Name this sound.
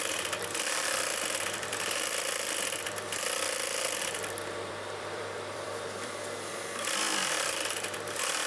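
sewing machine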